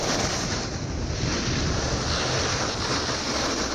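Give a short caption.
Snowboard sliding and scraping over icy, hard-packed snow at speed, a loud steady hiss that eases briefly a couple of times, with wind buffeting the action camera's microphone.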